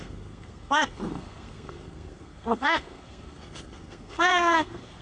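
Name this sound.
cat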